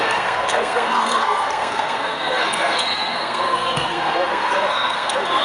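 A volleyball rally on an indoor court: sharp ball contacts and short high sneaker squeaks over a steady mix of many voices, players calling and spectators chattering.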